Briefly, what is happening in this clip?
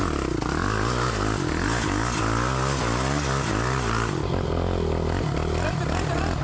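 Suzuki LT-R450 quad's single-cylinder four-stroke engine running.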